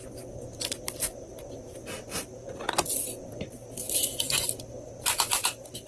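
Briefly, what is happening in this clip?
Glossy slime being worked and squeezed by hand: irregular sticky clicks, crackles and snaps in bunches, with quieter stretches between, over a faint steady hum.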